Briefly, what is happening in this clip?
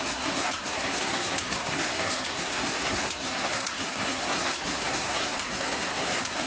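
Several vintage single-cylinder stationary engines running at once, a steady mix of many overlapping exhaust beats and mechanical ticks.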